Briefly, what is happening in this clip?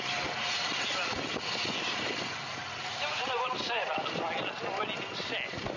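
Tiger I tank's Maybach V12 petrol engine running as the tank drives around the arena.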